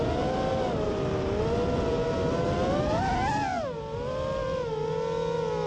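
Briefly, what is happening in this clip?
Racing quadcopter's brushless motors and propellers whining, the pitch rising and falling with the throttle.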